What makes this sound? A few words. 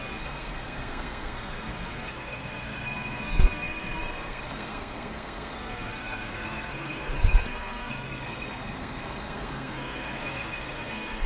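bell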